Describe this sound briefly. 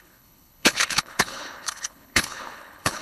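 A volley of shotgun blasts at ducks overhead.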